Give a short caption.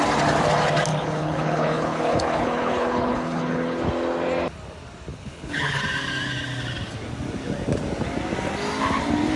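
Street cars at a drag strip launching and accelerating hard, engines revving up in pitch and dropping back at each gear change.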